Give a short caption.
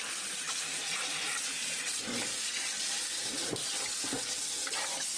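Tap water running in a steady stream and splashing onto a Synology NAS enclosure in a sink.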